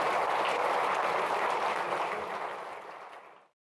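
Audience applauding, a dense patter of many hands clapping that fades out over the last couple of seconds and ends in silence a little before the end.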